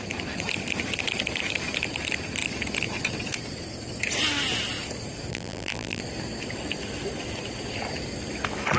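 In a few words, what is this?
vehicle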